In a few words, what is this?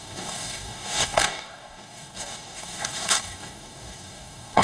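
hatchet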